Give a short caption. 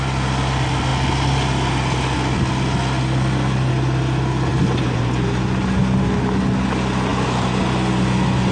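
1991 Bobcat 743B skid steer's four-cylinder diesel engine running as the machine drives around.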